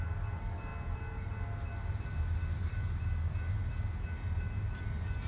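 An approaching Norfolk Southern train: its locomotive horn chord fades out right at the start, leaving a steady low rumble with faint traces of the horn.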